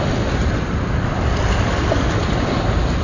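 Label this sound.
waves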